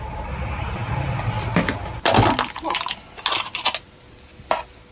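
Milk pouring from a carton into a blender bottle for the first second and a half, then a sharp knock followed by a quick run of clicks and knocks as a wooden spoon works yogurt into the bottle, with two more single clicks near the end.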